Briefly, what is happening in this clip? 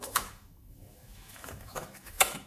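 Masking tape peeled off a cardboard sheet and the card shifted against an acrylic panel: a string of short, quiet rustles and scrapes with a few sharper clicks.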